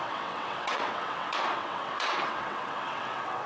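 Hammer blows: four sharp strikes at uneven intervals, each followed by a short ringing tail.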